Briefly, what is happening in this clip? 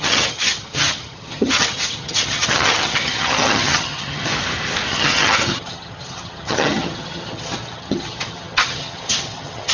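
A car engine running steadily as the car creeps forward into the shed.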